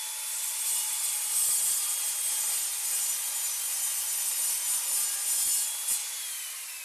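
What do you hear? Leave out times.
Evolution chop saw cutting aluminium bar: after a few light knocks.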